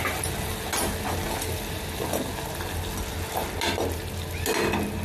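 Sugar syrup bubbling and sizzling in a metal pan as fried bread pieces are put in and moved about with a metal slotted spoon, which clinks sharply against the pan a few times, loudest near the end.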